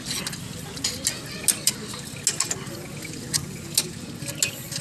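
Irregular sharp clicks and light taps, about a dozen, from hands handling the plastic wiring connector and fuel-line fittings on a JCB diesel fuel filter head, over a low steady hum.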